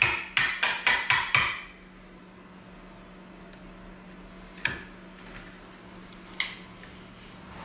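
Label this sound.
hammer and chisel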